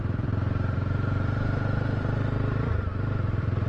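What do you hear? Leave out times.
Motorcycle engine running steadily as it rides along, its note dropping briefly and recovering several times.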